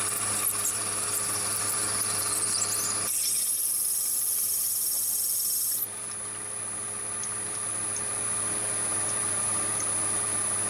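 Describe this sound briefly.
Chinese mini lathe spinning up and running at a steady speed, a motor hum with a high whine, while an 11.4 mm twist drill bores through a block of acetal plastic.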